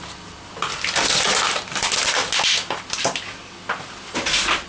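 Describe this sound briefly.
Kitchen handling noise: clear plastic food trays crinkling and clattering as they are moved, with clinks and knocks as a glass mixing bowl goes onto the worktop.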